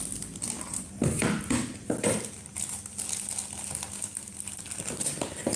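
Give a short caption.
Irregular crinkling and rustling with scattered clicks, as packaging is handled by hand.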